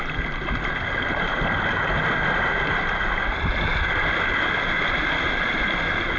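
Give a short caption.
Shallow seawater washing and sloshing over rocks and around a person wading, a steady rushing wash with a few faint, steady high tones above it.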